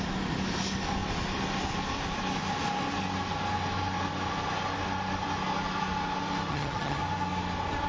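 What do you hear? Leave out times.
Ex-CrossCountry HST Class 43 power car's MTU diesel engine and the test train's wheels on the rails as the train approaches and passes.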